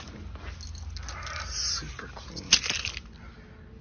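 Light clicks and clatter of store items being handled, with one sharp click about three quarters of the way in, over a low steady hum.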